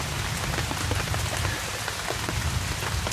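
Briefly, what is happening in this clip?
Steady rain falling in woodland, with many single drops striking close by.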